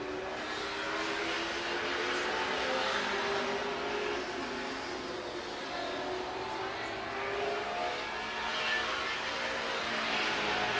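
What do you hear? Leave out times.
Late model stock car engines racing on an asphalt oval, their pitch rising and falling with the laps.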